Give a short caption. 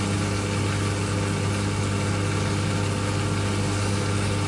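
Miele W1 WMF121WCS front-loading washing machine's drum motor running with a steady hum, turning the wet load during the short spin of the first rinse.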